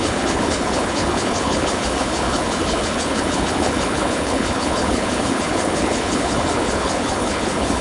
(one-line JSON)
{"title": "玉門關, 埔里鎮成功里, Nantou County - River and Cicada sounds", "date": "2016-07-27 14:22:00", "description": "river, on the Bridge, Facing downstream, Cicada sounds\nZoom H2n MS+ XY+Spatial audio", "latitude": "23.96", "longitude": "120.89", "altitude": "420", "timezone": "Asia/Taipei"}